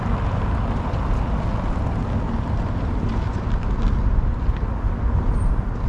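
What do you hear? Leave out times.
City street traffic: a steady low rumble of passing road vehicles.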